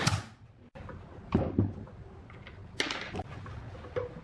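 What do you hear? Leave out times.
A run of about eleven sharp knocks.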